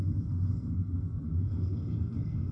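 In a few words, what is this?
spray can nozzle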